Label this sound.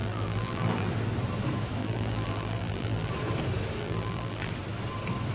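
engine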